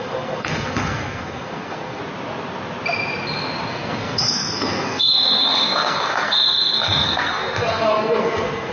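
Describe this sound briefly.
Basketball bouncing on a hardwood gym floor, with players' and spectators' voices echoing around a large gymnasium.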